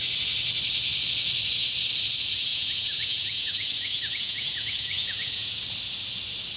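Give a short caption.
A loud, steady, high-pitched chorus of insects in summer woodland, swelling and fading slowly.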